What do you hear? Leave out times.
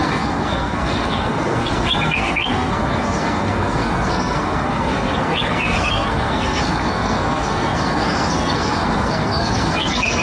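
Small birds chirping now and then over a steady outdoor background hiss.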